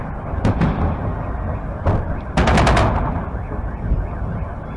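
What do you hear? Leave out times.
Aerial fireworks shells bursting overhead in a loud display.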